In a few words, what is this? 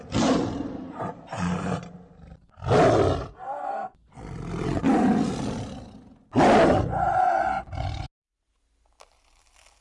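tiger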